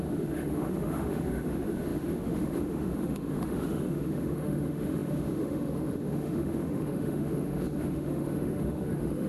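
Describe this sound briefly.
Steady drone of an airliner's jet engines and cabin air heard inside the passenger cabin while the plane is on the ground, with faint background voices.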